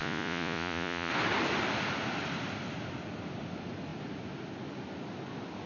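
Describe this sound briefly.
Sea surf breaking and washing up a sandy beach.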